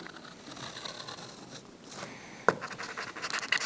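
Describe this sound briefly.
A paint marker scratching across carpet backing as a cutting line is drawn around a board.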